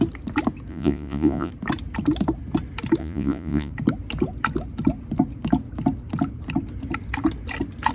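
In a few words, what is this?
pouring liquid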